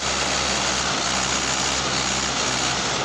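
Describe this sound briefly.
Two Mahindra tractors' diesel engines running hard under heavy load as they pull against each other in a tug-of-war.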